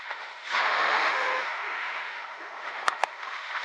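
Small sea wave washing in over rocks and pebbles: a sudden surge of hiss less than a second in that slowly fades. Two sharp clicks close together near the end.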